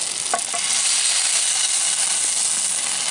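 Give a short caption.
Food frying in a pan over a campfire.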